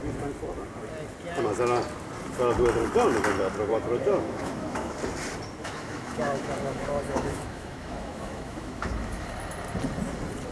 Asola MN, Italy - closing of the open air market square
the sellers are closing the market, packing up their moving booths and putting goods into their vans before leaving. some are sellings last vegetables, some others talking each other before going home
Asola, Mantova, Italy, 24 October 2012, 14:30